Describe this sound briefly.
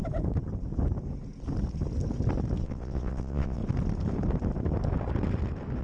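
Wind buffeting the microphone of a camera on a cyclocross bike ridden over bumpy grass, with the bike rattling and knocking over the rough ground.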